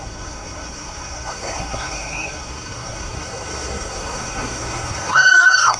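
Water and rider rushing down a water slide, a steady hiss of running water and spray. Near the end a loud high-pitched yell is held for about half a second.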